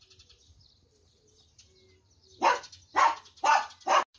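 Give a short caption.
Animal calls: short, loud cries in clusters of up to four, with fainter rising-and-falling calls between them.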